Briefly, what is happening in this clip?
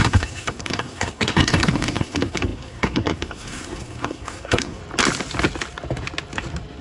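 Foil-laminate MRE drink-powder pouch crinkling and crackling as it is squeezed and shaken to empty chocolate protein powder into a plastic shaker cup.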